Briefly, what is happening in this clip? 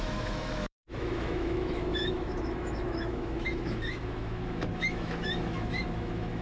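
Tractor engine running steadily, heard from inside the cab.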